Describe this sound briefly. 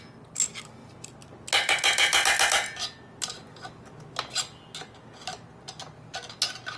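Metal tools clinking and tapping on the centrifugal clutch of a small two-stroke engine, with a screwdriver braced against it and knocked to loosen the clutch. Scattered single clicks.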